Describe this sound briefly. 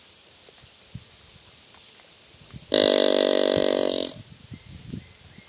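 Quad Grunter XT deer grunt call blown through its ribbed tube.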